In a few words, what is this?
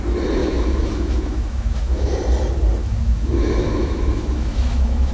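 breathing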